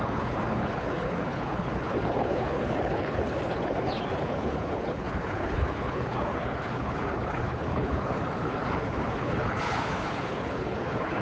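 Steady city traffic noise, a continuous even wash of road sound with no single vehicle standing out.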